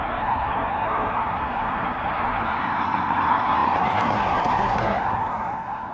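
Jet engine noise from a taxiing Boeing 777-300, a steady rushing roar that swells to its loudest about three to four seconds in and then fades.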